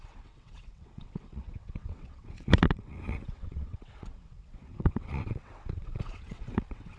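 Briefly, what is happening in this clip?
Wind buffeting the microphone in irregular low thumps and rumble, with water sloshing at the shallow shoreline.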